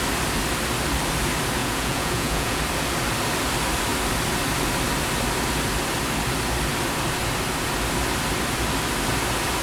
Aber, UK - Aber Falls / Rhaeadr Fawr
Aber Falls / Rhaeadr Fawr waterfall, recorded using a Zoom H4n recorder and Rode wind muff and tripod.
Llanfairfechan, UK, 26 April